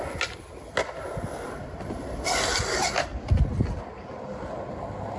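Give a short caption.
Skateboard wheels rolling on a concrete skatepark floor, with two ollies: each is a sharp clack of the tail popping.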